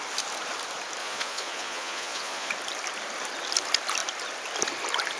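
Shallow river running steadily over stones, with a few small splashes near the end as a hand works in the water inside a landing net holding a small trout.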